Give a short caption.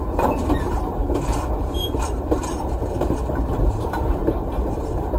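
Freight train cars rolling over the track: a steady low rumble with frequent, irregular metallic clicks and knocks from the wheels.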